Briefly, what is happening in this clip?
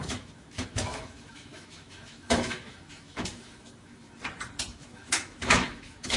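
A cat scrabbling at an open kitchen cabinet: claws scraping and knocking against the wooden cabinet and the microwave below.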